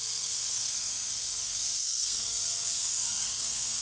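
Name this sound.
brush cutter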